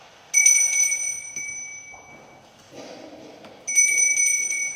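Altar bells shaken twice, a short ringing peal about half a second in and another near four seconds in, each fading over a second or two. They mark the elevation of the chalice at the consecration of the Mass.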